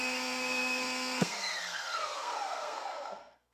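Electric pressure washer motor and pump running with a steady whine. About a second in, the motor cuts off with a click as the hose reaches pressure. It then winds down in falling pitch and goes quiet.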